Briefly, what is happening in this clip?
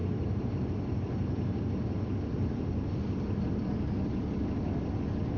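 Caterpillar C13 ACERT diesel engine of a NABI 416.15 transit bus running with its engine cooling fans on, heard from aboard the bus along with road noise.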